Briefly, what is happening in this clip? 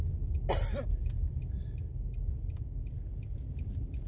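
Steady low road rumble inside a moving car.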